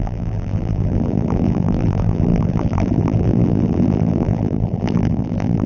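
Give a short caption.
Wind rushing over the microphone and the tyres of a Trek Rumblefish mountain bike rumbling on a dirt trail while riding, with scattered clicks and rattles of the bike over bumps.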